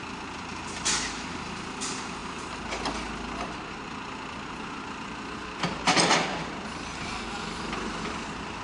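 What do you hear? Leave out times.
Caterpillar backhoe loader's diesel engine running steadily while it loads earth and broken asphalt into a dump truck, with a few short, sharp clatters.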